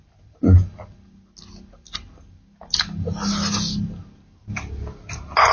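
Close-miked chewing of a big mouthful of rice and side dishes, with wet smacks and crunches coming in uneven bursts, the loudest near the end.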